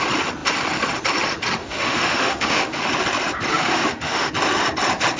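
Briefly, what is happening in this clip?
A turning tool cutting an areca root blank spinning on a wood lathe: a continuous scraping hiss of shavings peeling off the wood, broken by many brief gaps.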